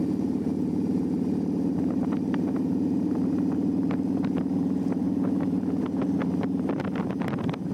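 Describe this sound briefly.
Cruiser motorcycle engine running on the road, heard from the bike's own handlebars.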